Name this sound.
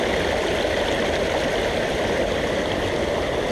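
stream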